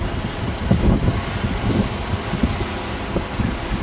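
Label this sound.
lorry engine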